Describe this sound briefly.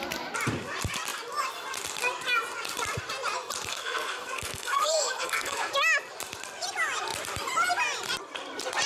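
A circle of teenage girls playing a hand-clapping game: quick, irregular hand claps and slaps under overlapping voices calling out.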